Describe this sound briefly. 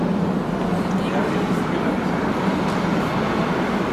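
DUEWAG U2 Stadtbahn train pulling out of an underground station hall, its motor whine rising as it gathers speed and fading.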